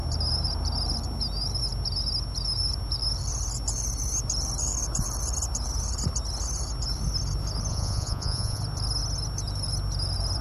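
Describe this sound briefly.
Swifts in a nest box giving a thin, high, rapidly pulsing chitter that runs on almost without a break, over a faint steady high whine.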